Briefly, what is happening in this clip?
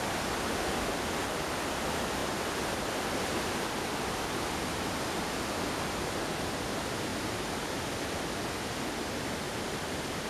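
Steady rush of a waterfall, an even, unbroken roar of falling water.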